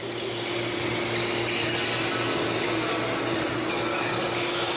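Indoor gym ambience during a basketball game: a steady hum and the room noise of a large hall, with no clear ball bounces.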